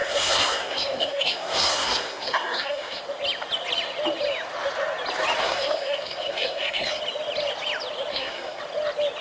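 Outdoor bird chorus: many short chirps and quick whistled calls overlapping, with a steady, evenly repeated lower call running underneath and a few brief rushes of noise.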